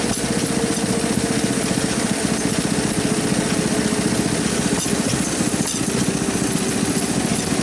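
Small engine of a motorized rail rider running steadily under way along the track, a rapid even putter.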